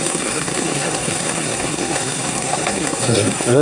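Bunsen burner set to its hot blue flame, burning with a steady rushing noise, with a faint click about three seconds in.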